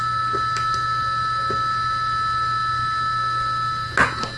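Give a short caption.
Malectrics Arduino spot welder firing pulses through its handheld probe pens to weld strip onto lithium-ion battery cells. There are four sharp snaps.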